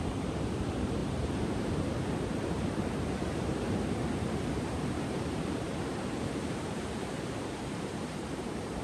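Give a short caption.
Ocean surf.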